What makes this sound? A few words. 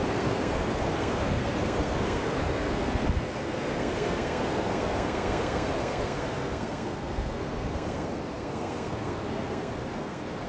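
ocean waves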